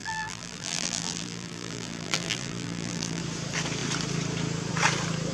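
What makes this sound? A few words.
outdoor ambience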